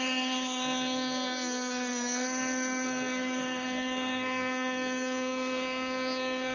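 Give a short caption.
Nitro glow engine of an AquaCraft radio-controlled boat.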